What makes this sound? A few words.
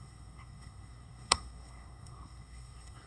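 click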